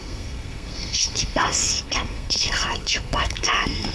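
Close-miked whispering: a person whispering in short breathy phrases with crisp consonant clicks and hisses, starting about a second in.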